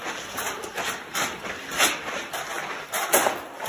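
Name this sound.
footsteps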